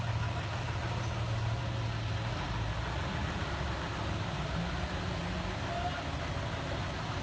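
Vehicle engine running low under a steady hiss of rain and water.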